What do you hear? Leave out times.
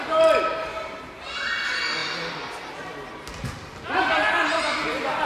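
Children's handball game in a large echoing sports hall.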